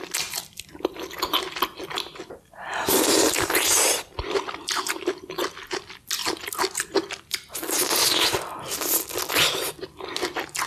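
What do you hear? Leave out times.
Close-miked eating sounds of a person biting into and chewing giant prawns and potato from a saucy seafood boil, coming in irregular bursts with short pauses between bites.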